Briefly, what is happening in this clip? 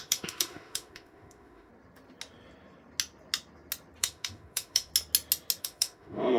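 Quick runs of small sharp clicks and taps as a glass hot sauce bottle is shaken upside down over a metal spoon to get the sauce out.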